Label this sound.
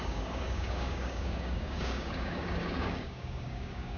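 construction machinery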